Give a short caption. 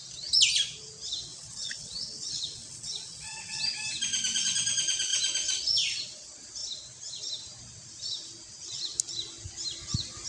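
Mynas calling.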